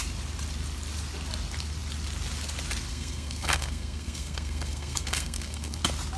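Scattered light crackles and clicks of monkeys handling plastic-wrapped snack packets and bananas, over a steady low rumble.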